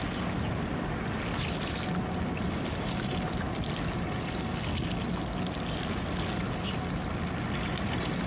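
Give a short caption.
Wind gusting on the microphone and water washing, over a steady low rumble from boat engines.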